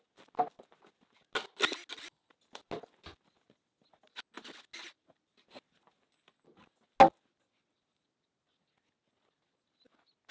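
Wooden form boards being worked loose and pulled off the edge of a freshly cured concrete slab: scattered scrapes and knocks, with one sharp hammer blow about seven seconds in, the loudest sound.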